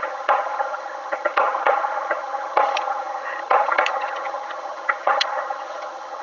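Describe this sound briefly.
Aerial fireworks going off.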